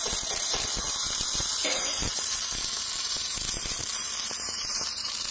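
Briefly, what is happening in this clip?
MIG (gas metal arc) welding arc on steel plate, crackling steadily as the wire feeds into the weld pool.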